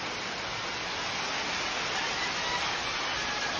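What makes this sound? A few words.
rain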